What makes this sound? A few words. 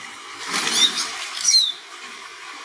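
water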